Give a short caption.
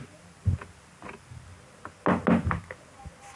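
Black plastic DVD case clicking and snapping as the disc is pressed onto its hub and the case is shut.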